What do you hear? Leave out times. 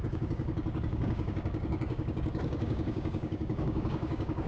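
Small outrigger fishing boat's (bangka) engine running loud and steady under way, a rapid even putter with no change in speed.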